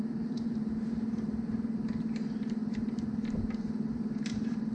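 A steady low hum throughout, with a few faint, scattered clicks and taps as the shift cable of a Hudson single-lever transmission is worked back and forth by hand to move the shift shaft.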